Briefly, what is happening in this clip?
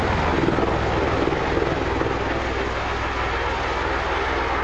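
Bell-Boeing V-22 Osprey tiltrotor taking off in helicopter mode: its twin turboshaft engines and proprotors run at full power, a loud rushing noise over a steady low drone.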